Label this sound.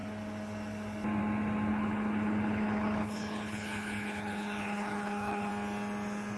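spindle moulder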